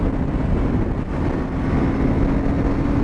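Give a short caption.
KTM Duke 250's single-cylinder engine running at steady cruising speed.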